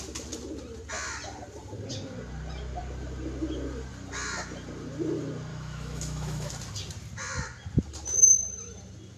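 Domestic pigeons cooing as they feed at a man's feet. A crow caws a few times in the background, and a brief high chirp stands out about eight and a half seconds in.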